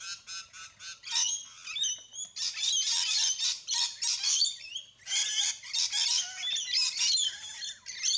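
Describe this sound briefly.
A flock of rainbow lorikeets chirping and squawking, in dense runs of shrill screeching broken by a few short lulls.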